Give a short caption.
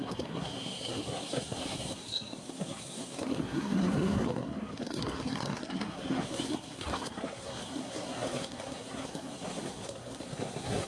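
Wind rushing over the microphone of a handlebar-mounted camera on a road bicycle at race speed, mixed with tyre and road noise.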